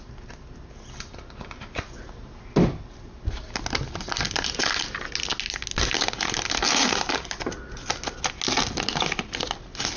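Foil wrapper of a Panini Select football card pack being torn open and crinkled by hand. A thump about two and a half seconds in and a sharp knock about five and a half seconds in stand out against the crinkling.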